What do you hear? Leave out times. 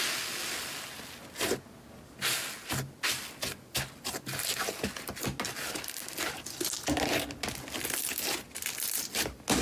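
Hands squeezing and poking slime, making a rapid, irregular run of sharp clicks and pops.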